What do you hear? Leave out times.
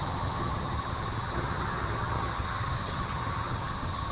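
Chorus of Brood XIX 13-year periodic cicadas droning continuously, a dense steady buzz that swells and eases in places.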